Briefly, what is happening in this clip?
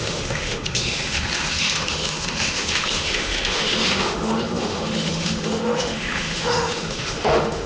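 Water with a dissolved stock cube being poured into a cooking disc full of vegetables and catfish, a steady pouring splash, with a few light knocks of the container.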